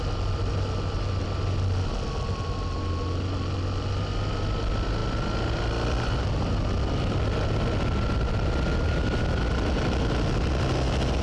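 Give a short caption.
Vehicle engine running on a downhill drive, its note dipping and rising with speed.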